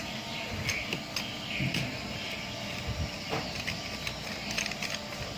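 Plastic clicks and knocks as a spray wand is fitted onto the trigger handle of an electric knapsack sprayer, with one sharper knock about one and a half seconds in.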